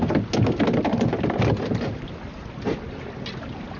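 Handling noise on a kayak: a quick run of irregular knocks and rustles for nearly two seconds, then two single knocks, over the steady wash of water and wind.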